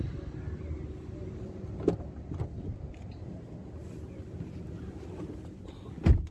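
Steady outdoor street rumble with a couple of sharp clicks, then a car door shut with one loud thud about five and a half seconds in, after which the outside noise drops away to quieter cabin sound.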